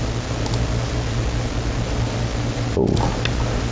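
A few faint computer mouse clicks over near silence: a light pair shortly after the start and a few more near the end.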